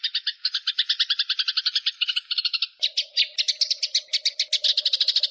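Masteran tutor recording of bird and insect calls: a rapid, evenly pulsed high trill at about fourteen pulses a second. About two and a half seconds in it gives way to a different, buzzier pulsed trill with a lower steady tone underneath.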